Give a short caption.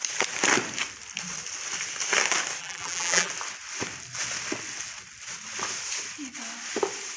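Plastic bubble wrap crinkling and crackling with many sharp clicks as it is handled and unwrapped from a smartphone box.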